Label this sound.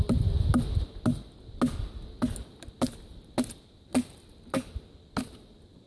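knife batoning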